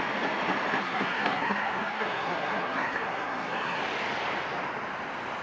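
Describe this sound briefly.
Tatra T3SUCS tram pulling away from a stop.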